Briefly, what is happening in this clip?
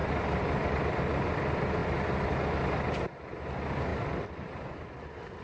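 City transit buses running and pulling past close by, diesel engines humming under the hiss of tyres on a wet road.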